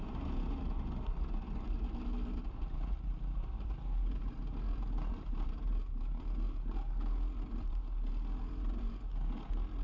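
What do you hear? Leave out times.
KTM EXC enduro dirt bike engine running as the bike is ridden along a forest trail, the revs rising and falling continuously with the throttle.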